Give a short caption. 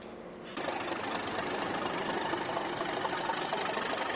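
Diesel locomotive running and pulling away.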